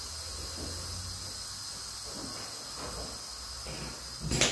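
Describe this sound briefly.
Compressed air hissing steadily in the shop air line as the welded intercooler-clamp test rig is pressurized.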